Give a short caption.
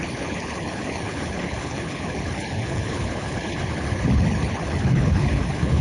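Heavy rain falling steadily.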